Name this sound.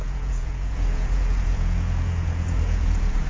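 rumble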